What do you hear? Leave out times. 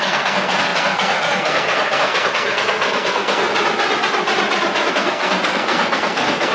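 Darjeeling Himalayan Railway B-class narrow-gauge steam tank locomotive working along the line with a rapid, even chuff and hiss of steam, drawing near and passing close by.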